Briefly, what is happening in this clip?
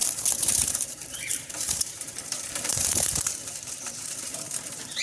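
Diamond dove brooding on a straw nest, flapping its wings and shifting on the nest as it is disturbed: several irregular rustling flaps.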